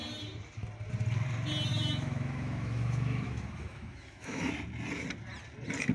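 A motor vehicle engine runs nearby for the first few seconds. Then come several sharp knocks and clunks as the battery is picked up and handled on the metal workbench.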